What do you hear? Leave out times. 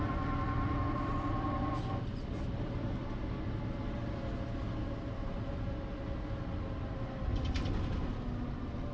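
Drivetrain whine of a 1992 Mercedes-Benz O405 city bus, from its ZF 5HP500 automatic gearbox and rear axle, rising slowly in pitch as the bus gathers speed over the steady low rumble of its OM447h diesel, heard inside the cabin over the wheel arch.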